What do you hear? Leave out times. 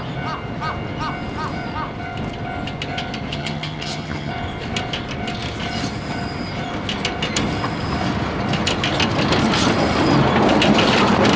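A narrow-gauge forest railway train hauled by the Amamiya No. 21 steam locomotive runs past close by, its wheels clicking over the rail joints.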